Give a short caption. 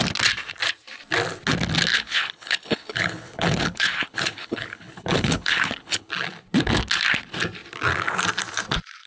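Small magnetic balls scraping, rattling and clicking against one another as they are pushed and snapped into shape, in irregular bursts with short pauses.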